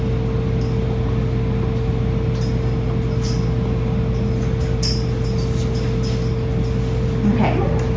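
A steady hum with a few faint clicks and rustles, and one sharper click about four and a half seconds in.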